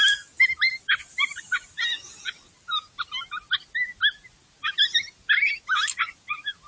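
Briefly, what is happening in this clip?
A chorus of coyote yips and wavering howls: dense short, high calls that bend in pitch.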